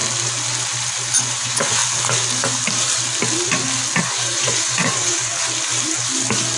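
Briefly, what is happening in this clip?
Meat and vegetable sauce sizzling in a frying pan while a wooden spatula stirs it, knocking and scraping against the pan now and then.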